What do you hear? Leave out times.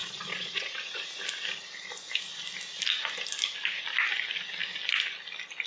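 Egg-and-masala-coated bread pieces deep-frying in hot oil in a pan.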